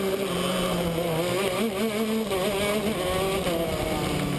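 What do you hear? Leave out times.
Shifter kart's 125 cc two-stroke engine running at racing speed. Its note rises under acceleration and drops repeatedly through corners and gear changes, with a steady rushing hiss over it.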